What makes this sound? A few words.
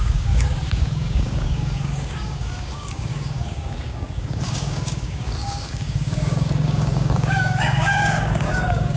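rooster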